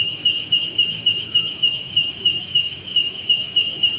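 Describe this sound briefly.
Night insect chorus.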